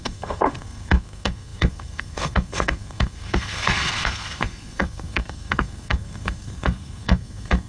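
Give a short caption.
A steady hum of several pitches.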